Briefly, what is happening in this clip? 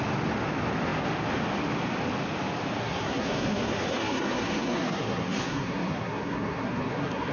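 City street traffic: passing vehicles give a steady wash of engine and tyre noise.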